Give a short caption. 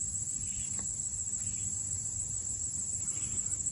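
Steady, high-pitched drone of insects in summer foliage, with a low rumble underneath and a few faint short chirps scattered through.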